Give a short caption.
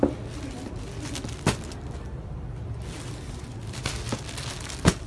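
Folded silk sarees rustling and crinkling as they are moved and laid out by hand, with scattered sharp clicks, about ten over the span.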